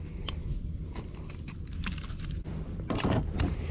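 Handling noise from a fish scale and grip being worked by hand on a kayak: a few small clicks, then a cluster of louder knocks and clatter about three seconds in, over a low steady rumble.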